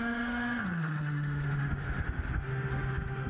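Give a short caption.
Tuned two-stroke racing scooter engine heard onboard, revving up hard on the straights and dropping back for the corners, over and over, between about 8,000 and 14,000 rpm, over a steady rushing noise.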